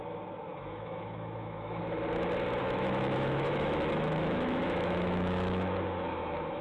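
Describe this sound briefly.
Straight-piped Peterbilt semi truck's diesel engine, very loud under load.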